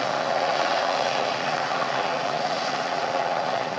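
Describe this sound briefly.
Royal Navy Westland Sea King helicopter hovering, its twin turboshaft engines and main rotor making a loud, steady noise.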